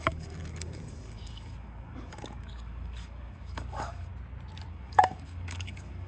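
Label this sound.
firewood logs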